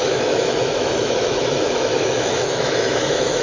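Old Sievert gas torch burning with a steady rushing flame, playing onto a ceramic crucible to heat it so that the borax flux sprinkled inside melts into a glaze.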